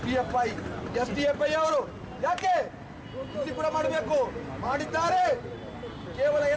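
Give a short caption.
A man making a loud speech in Kannada, his voice rising and falling in emphatic phrases, with steady street traffic noise behind.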